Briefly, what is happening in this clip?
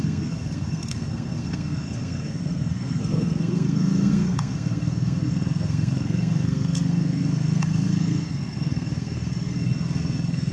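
Indistinct voices over a steady low rumble, with a thin, steady high-pitched whine throughout and a few faint clicks.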